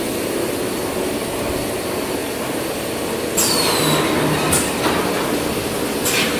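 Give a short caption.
Automatic paper core tube winding and cutting machine running steadily.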